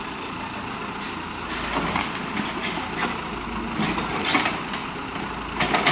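Caterpillar backhoe loader's diesel engine running while its bucket tips a load of soil and broken concrete into a dump truck's steel bed, with rattling and clatter of rubble falling, most intense near the end.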